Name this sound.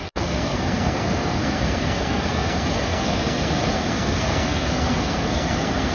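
rapids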